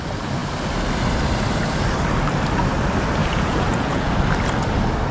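Steady rush of water flowing through a shallow, weedy channel.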